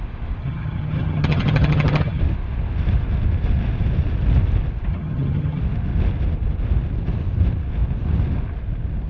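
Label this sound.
gunfire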